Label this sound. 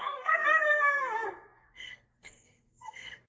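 husky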